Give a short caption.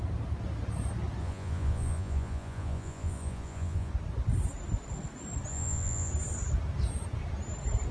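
Outdoor ambience.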